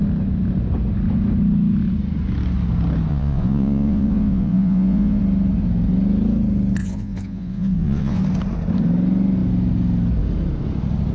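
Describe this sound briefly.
ATV engine running under a rider on a rough trail.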